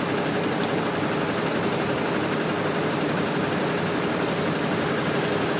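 A steady, even hum of idling engines, with a faint steady tone running through it.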